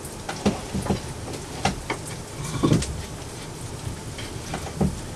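Wet snow falling and dripping, a steady hiss with scattered irregular taps and drops. A few louder knocks come about half a second in, around two and a half seconds in and near the end.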